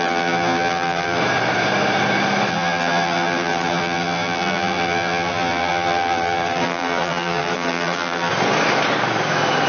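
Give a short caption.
2005 Yamaha V-Star 1100 Silverado's carbureted, air-cooled 1100 cc V-twin idling steadily on choke through its stock side pipes.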